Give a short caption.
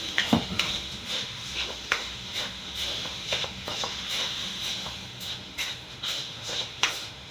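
Metal spoon stirring and scraping mung beans around a hot wok, with a steady sizzle and hiss of steam.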